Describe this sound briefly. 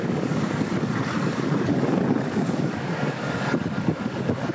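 An engine running steadily, with men's shouted calls over it now and then.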